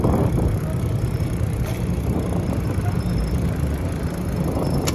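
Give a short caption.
Wind rushing over the microphone of a camera on a moving bicycle, with a steady low rumble.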